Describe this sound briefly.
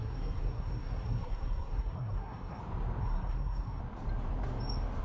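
Steady low rumble of wind on the microphone of a camera riding on a moving bicycle, with road traffic passing alongside.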